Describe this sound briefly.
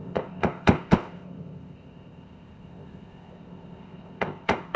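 Wooden mallet striking a wood chisel, chopping out the waste between two saw cuts in a timber roofing batten.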